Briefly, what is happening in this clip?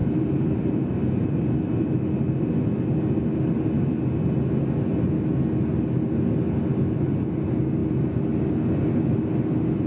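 Steady cabin noise of a jet airliner in flight: its turbofan engines running, heard from a window seat beside the engine. It is a low, even drone with faint steady tones.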